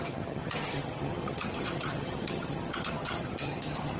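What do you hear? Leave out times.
Irregular metallic clicks and clinks of hand tools working on the clutch of a 1938 Harley-Davidson Knucklehead as its parts are taken off, over a faint steady hum.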